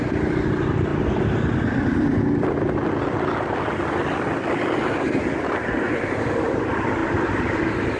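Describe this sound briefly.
Wind buffeting the microphone.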